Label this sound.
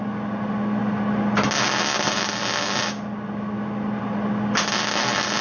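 MIG welder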